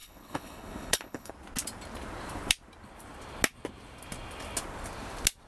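A heavy chopper knife tapped down through a stick of bone-dry hardwood on a wooden block. About five light taps at uneven spacing, each a sharp crack.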